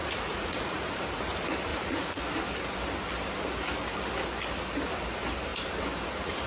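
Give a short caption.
Eating sounds close to the microphone: scattered soft chewing and mouth clicks over a steady hiss.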